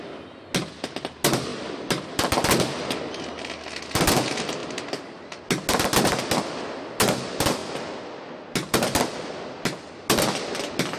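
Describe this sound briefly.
Fireworks going off in a dense barrage.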